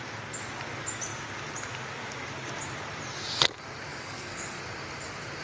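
Outdoor ambience: a steady hiss with short high chirps of small wildlife repeating every second or so. About three and a half seconds in, a brief loud rushing swell cuts off abruptly.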